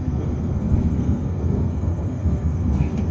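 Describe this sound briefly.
Passenger train carriages rolling along a station platform: a loud rumble with high, drawn-out wheel squeals.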